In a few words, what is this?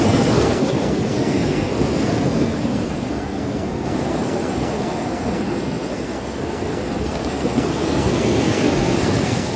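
sea waves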